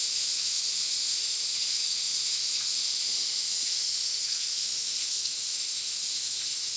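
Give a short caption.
Car wash water spray: a steady, even hiss of water jets that neither starts nor stops.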